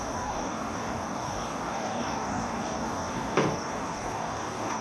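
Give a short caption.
Scattered sharp clicks and knocks of hands and tools on the power steering hose fittings as they are checked for tightness.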